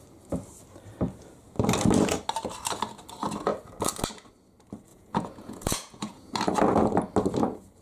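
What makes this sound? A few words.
power drill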